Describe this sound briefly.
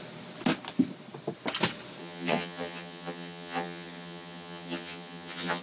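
Scattered light taps, thumps and scuffles of cats' paws and claws on the floor as they pounce and chase during play.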